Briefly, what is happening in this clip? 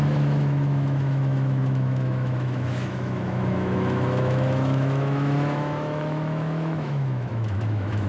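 Fiat 147's four-cylinder engine running through a cheap homemade modified exhaust, heard from inside the cabin while driving.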